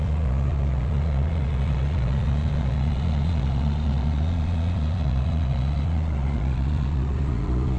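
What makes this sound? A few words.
forklift engine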